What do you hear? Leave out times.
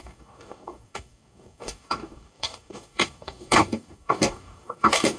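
Boglin toy packaging being worked at by hand, with the small plastic piece that holds the toy's crate being pried loose: scattered plastic clicks, crackles and rustles in bursts.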